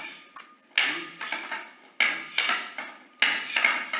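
Kobudo training weapons, a sai and a wooden stick, striking each other in a partner drill: about seven sharp clacks and clinks at an irregular pace, each with a short ring.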